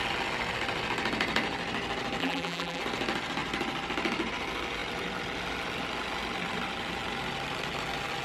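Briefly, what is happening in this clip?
Harbor Freight 6-inch dual-action polisher running steadily on its lowest speed setting, its foam pad working polish into a car's paint.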